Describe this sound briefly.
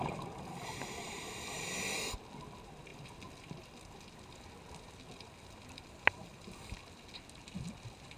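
Scuba diver breathing through a regulator underwater.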